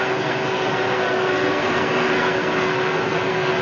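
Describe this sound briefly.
Steady road and engine noise heard inside a semi-truck's cab while driving at highway speed, with a steady hum running under it.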